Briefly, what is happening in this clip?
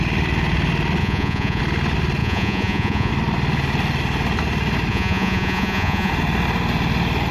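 Greaves 10 HP engine of a BCS three-wheel reaper binder running steadily under load while the machine cuts wheat.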